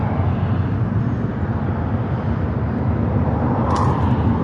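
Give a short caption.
Steady low rumbling outdoor background noise.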